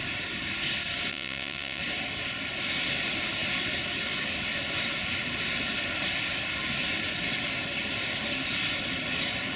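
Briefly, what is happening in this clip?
A pair of 060-DA (LDE2100) diesel-electric locomotives with Sulzer engines heading a freight train, their steady engine drone growing slowly louder as they approach.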